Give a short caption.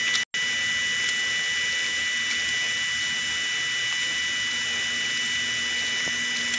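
Steady hiss with a constant high whine and a faint low hum, unchanging throughout.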